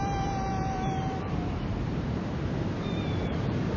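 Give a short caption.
Steady rushing wind over open sea.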